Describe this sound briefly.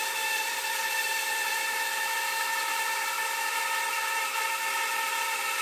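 Band saw running and cutting through a walnut log: a steady motor and blade whine over the hiss of cutting.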